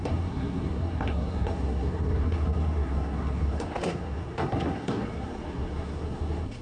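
Salt being added to a steel pot of water from a plastic measuring spoon, with a few sharp taps of the spoon against the pot about four seconds in. A steady low hum runs underneath and dies away shortly before the end.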